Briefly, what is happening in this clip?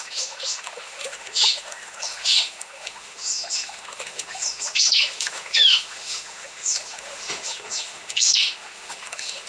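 Female ciblek (bar-winged prinia) calling to draw in a male. It opens with quick runs of high arched whistled notes.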